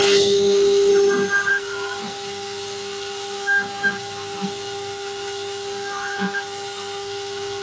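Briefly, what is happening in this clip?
CNC router's water-cooled 3 kW spindle running with a steady high whine.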